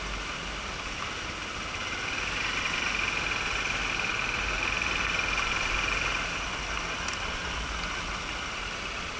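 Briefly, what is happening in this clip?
Motorbike riding along a dirt road: steady engine and road noise, with wind rumbling on the microphone.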